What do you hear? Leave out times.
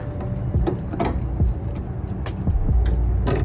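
Irregular sharp clicks and taps of wire connectors and small parts being handled at a freezer compressor's electrical terminals, over a low steady hum.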